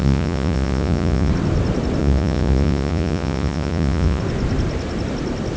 烏石鼻, Taiwan - Thunder
sound of the waves, Thunder
Zoom H2n MS+XY